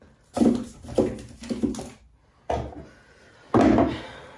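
Soaps and toiletries knocked and set down in a bathroom vanity drawer: a few short clatters, then a single louder knock about a second before the end.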